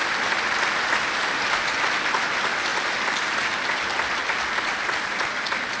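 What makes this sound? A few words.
applause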